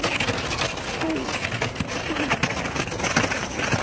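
Footsteps crunching through snow as people walk, several steps a second. A few short, soft calls with a bending pitch come about once a second behind the steps.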